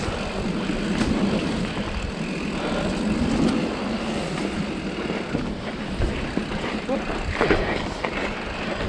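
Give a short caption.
Mountain bike rolling along a dirt singletrack: steady tyre and drivetrain rattle.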